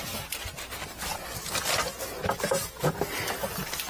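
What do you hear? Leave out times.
Irregular clunks, scrapes and rustling of hoses and plastic drain pipes being handled under a kitchen sink, with a few sharper knocks.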